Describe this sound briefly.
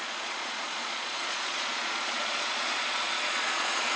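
CAF Urbos 3 tram running into a platform stop: a steady rush of wheels and running gear that swells as it draws alongside.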